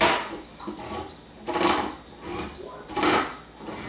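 Repeated clunks and clatter of kitchen items being handled on a counter, a loud knock roughly every one and a half seconds with softer knocks between.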